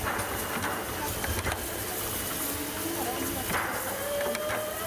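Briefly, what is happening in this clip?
Steady steam hiss from a standing narrow-gauge steam locomotive, 99 7235-7, with a few short knocks.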